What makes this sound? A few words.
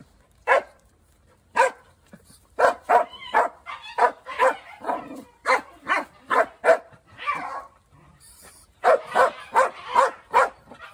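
dog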